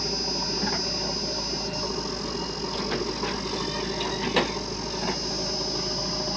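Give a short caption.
JCB 3DX backhoe loader's diesel engine running steadily while the hydraulics work the backhoe arm, with a constant high whine over it. Several sharp knocks and clunks come from the bucket digging into the soil and swinging its load.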